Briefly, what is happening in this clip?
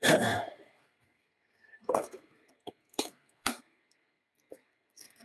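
Short bursts of heavy breathing after exercise, mixed with the clicks and crinkles of a plastic water bottle being handled and drunk from.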